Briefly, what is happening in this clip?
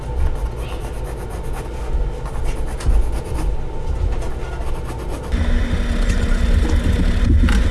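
Watercolor pencil scratching on a stretched canvas as petal outlines are sketched, over a low background rumble.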